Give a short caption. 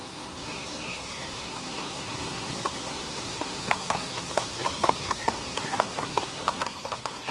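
Outdoor ambience with short high bird-like chirps over a steady hiss.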